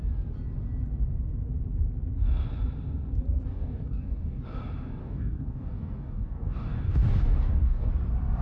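A man breathing heavily in a few long, heavy breaths over a steady low rumble, with a dull thump about six and a half seconds in.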